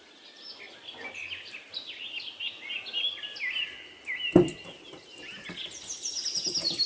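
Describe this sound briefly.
Several birds chirping and singing.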